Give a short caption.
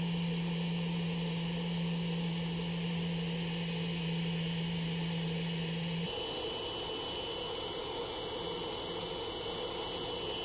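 Boeing 777-200ER's two turbofan engines running steadily on the ground, a loud jet whine over a strong low hum.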